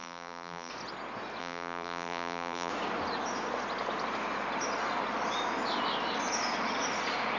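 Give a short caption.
Train running on the line with birds chirping.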